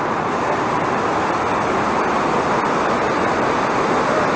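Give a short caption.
Waterfall and fast mountain stream rushing steadily, an even wash of water noise.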